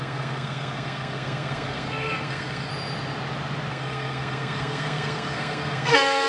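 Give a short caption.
WDG-4D diesel-electric locomotive (EMD 710 two-stroke engine) running as it draws near, a steady low hum that slowly grows louder.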